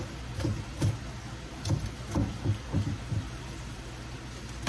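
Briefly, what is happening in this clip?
Kitchen knife chopping green vegetables on a wooden cutting board: irregular knocks of the blade on the wood, about a dozen.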